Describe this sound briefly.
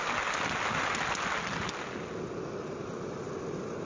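Wood campfire crackling with many sharp pops under a pot of stew. It turns into a steadier, louder hiss with fewer pops.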